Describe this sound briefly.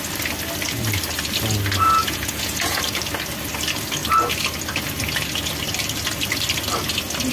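Battered meat kebab pieces deep-frying in hot oil in a steel wok, bubbling and crackling steadily.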